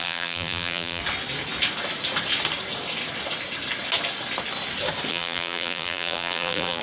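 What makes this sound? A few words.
room noise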